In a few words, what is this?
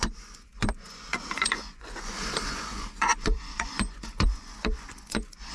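knocking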